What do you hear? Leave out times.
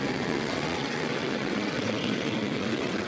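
Racing car engines running on the circuit, a loud, steady drone that does not let up.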